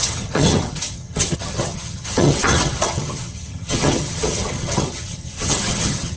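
Irregular knocks, thumps and scrapes of something being handled and moved, with a steady low hum underneath.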